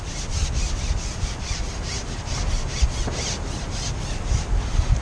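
Fishing pole rubbing and sliding as it is moved, a rapid rhythmic rasp of about four strokes a second.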